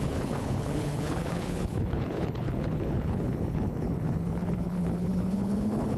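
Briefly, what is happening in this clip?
Electric motors and propellers of a small camera drone whining steadily in flight, the pitch dipping and rising as the throttle changes, with wind buffeting the microphone.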